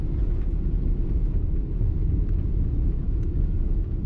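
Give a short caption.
Steady low rumble in the cabin of a Boeing 777-200 rolling along the runway after landing, from its engines and wheels.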